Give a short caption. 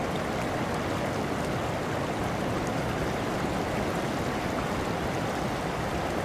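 Shallow coastal creek flowing over cobbles and gravel: a steady rushing ripple of water.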